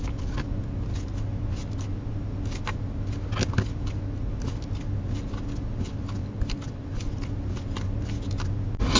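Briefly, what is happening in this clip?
Steady low hum with scattered faint clicks and light rustles from hands working on a 3x3 speedcube and its sticker sheets.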